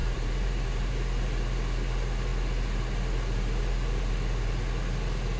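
Steady low hum inside the cabin of an Audi S5 Coupe standing still with its engine idling.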